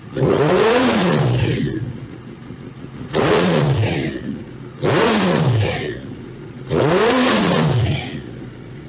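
Gen 1 Suzuki Hayabusa's 1299 cc inline-four engine idling in neutral and blipped with the throttle four times, each rev rising and falling back to idle.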